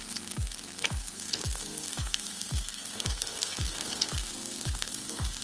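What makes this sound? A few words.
frying egg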